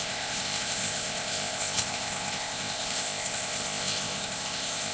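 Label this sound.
brush cutter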